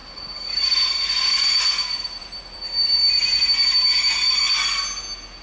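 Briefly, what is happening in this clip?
Railway vehicles in the station making a high, steady squeal over a hissing rush that comes in two surges.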